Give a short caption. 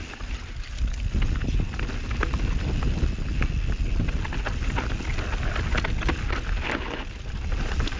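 Mountain bike riding down a rough enduro trail: tyres running over dirt and rocks under a steady low rumble, with many quick knocks and rattles from the bike.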